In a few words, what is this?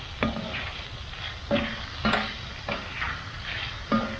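cast iron pan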